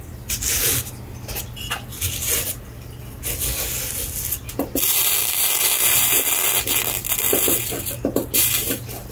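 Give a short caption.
Flux and molten solder sizzling and spitting under a large soldering iron as a metal hinge is soldered onto a sheet-metal body panel. The sizzling comes in short bursts.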